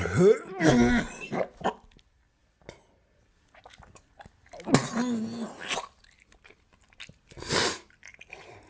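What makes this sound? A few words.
person coughing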